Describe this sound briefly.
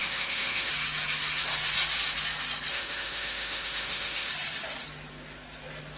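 A linen-covered French-polishing rubber is scrubbed back and forth over a teak board dusted with pumice and wet with shellac, making a gritty rubbing sound.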